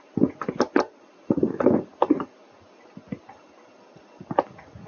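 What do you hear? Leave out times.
Irregular short crackles and clicks of a baby monkey eating and moving among dry fallen leaves.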